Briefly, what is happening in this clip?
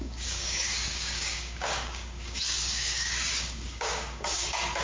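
Steel drywall knife scraping along a paper-faced metal corner bead, pressed hard to squeeze excess joint compound out from under it. It makes a series of long scraping strokes with short pauses and a few light clicks between them.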